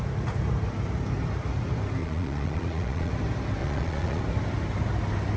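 A steady, low-pitched hum of background machinery with an even rush over it, holding at one level without changes.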